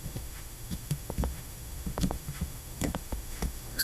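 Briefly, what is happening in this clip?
Handling noise as a kaleidoscope is turned by hand close to the camera's microphone: irregular soft clicks and knocks over a low rumble.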